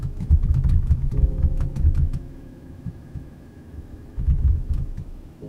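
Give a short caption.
Soft low rubbing with scattered light clicks, starting and stopping in short stretches with brief pauses between.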